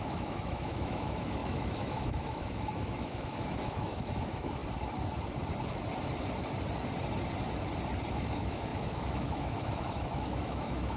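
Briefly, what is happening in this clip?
Harvester's engine and threshing machinery running at a steady drone while seed pours from its unloading spout onto a pile.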